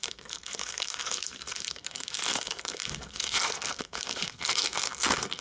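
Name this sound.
card pack wrapper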